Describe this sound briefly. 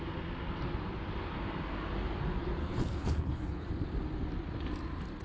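Wind rumbling on the microphone during a bicycle ride, over a steady rush of road noise.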